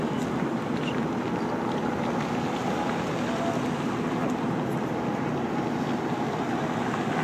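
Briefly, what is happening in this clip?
Vehicles driving slowly past one after another in a long line, a steady hum of engines and tyres on the road.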